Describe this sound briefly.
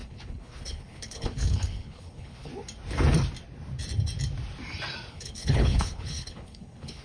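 Heavy denim-and-flannel quilt being shifted and pushed around a sewing machine: irregular rustles and soft bumps of thick fabric, loudest in a few separate swells.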